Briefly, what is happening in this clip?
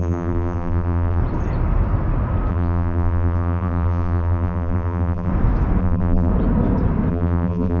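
Outdoor city street ambience.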